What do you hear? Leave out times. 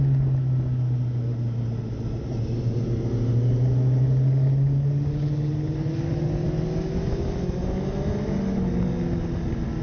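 Motorcycle engine heard from on board at speed.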